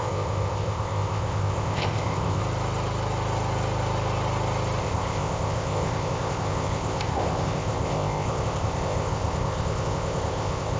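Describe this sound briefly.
Gas engine of a hydraulic log splitter running steadily, its note shifting slightly as the ram is worked, with a few sharp cracks and knocks as rounds of wood split against the wedge.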